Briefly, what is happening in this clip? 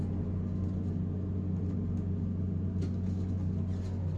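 Steady, loud low hum inside an OTIS N6C passenger lift car, with faint clicks here and there.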